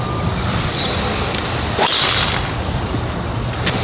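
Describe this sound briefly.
A driver striking a golf ball off the tee.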